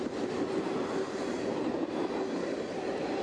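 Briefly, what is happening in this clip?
A CN manifest freight train's cars, tank cars, covered hoppers and gondolas, rolling past steadily, their steel wheels clattering over the rails.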